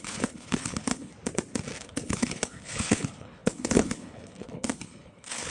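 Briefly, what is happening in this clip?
Aerial fireworks bursting in quick succession.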